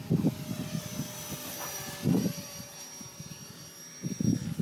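Electric motor and rotor whine of a Blade 400 3D RC helicopter, a thin steady high tone whose pitch bends slowly. Gusts of wind buffet the microphone near the start, about two seconds in and near the end.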